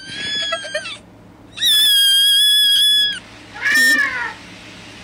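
Cat meowing: two long, high, drawn-out cries in the first few seconds, then shorter meows that fall in pitch near the end.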